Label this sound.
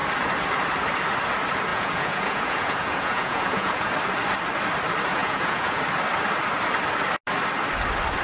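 rain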